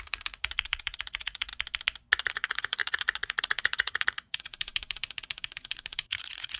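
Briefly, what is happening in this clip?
Typing on a stock Keychron Q2, a 65% aluminium-cased mechanical keyboard with a steel plate, gasket mount, factory-lubed Gateron G Pro Red linear switches and PBT keycaps. The keystrokes come quickly, with a few brief pauses. The sound is thin and higher pitched, with no spring ping or leaf ping, and there is some obvious spacebar rattle.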